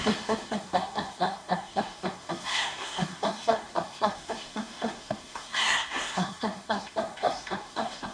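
Laughter-yoga laughing: continuous rapid 'ha-ha-ha' pulses, about five a second, breaking into higher peals about every three seconds.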